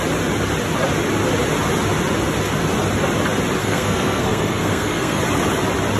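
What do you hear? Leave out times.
Steady rushing noise of churning water, with no distinct splashes or other events standing out.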